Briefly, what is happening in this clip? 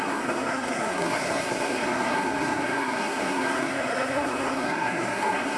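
Wei Jie WJ-30P embroidery thread winding machine running, its motor giving a steady hum made of several tones.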